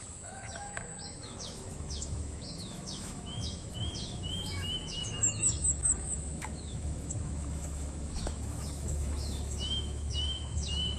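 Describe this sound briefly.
Birdsong.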